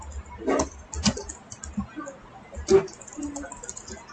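Computer keyboard typing: irregular, fairly soft keystrokes, with a few louder clacks about a second in and again near three seconds.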